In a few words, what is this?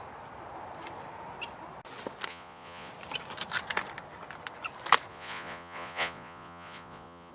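cabbage leaves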